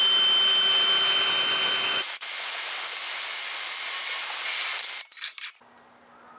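Power drill boring a hole in the planer's base for a mounting bracket: a loud steady whine for about two and a half seconds, then a quieter run for about three seconds, ending in a few clicks.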